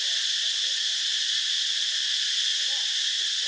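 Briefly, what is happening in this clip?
Steady, unbroken forest insect chorus, high-pitched and dense, with faint scattered short calls beneath it.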